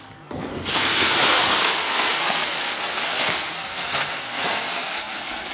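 Wind gusting across the microphone: a rushing noise that comes up sharply about half a second in and dies away slowly near the end.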